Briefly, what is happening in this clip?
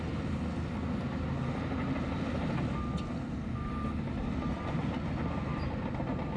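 Heavy earthmoving machinery working: a diesel engine runs steadily.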